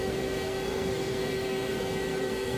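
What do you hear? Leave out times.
Steady hum from a powered-up Daewoo Puma 12L-B CNC lathe: one strong steady tone with several fainter higher tones over a low rumble, unchanging throughout.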